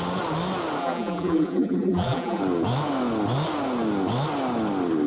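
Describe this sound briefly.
Husqvarna 372 XP two-stroke chainsaw with a modified muffler, revved with no load.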